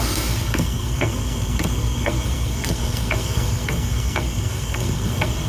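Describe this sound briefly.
Antique German Black Forest quail cuckoo clock ticking faintly and steadily: its escapement gives evenly spaced ticks as the pendulum swings.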